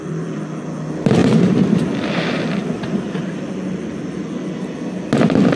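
Aerial fireworks shells bursting: two loud booms about four seconds apart, one about a second in and one near the end, each followed by a rumbling echo and crackling.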